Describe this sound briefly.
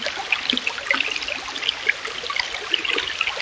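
Stream water babbling and trickling over rocks, steady throughout.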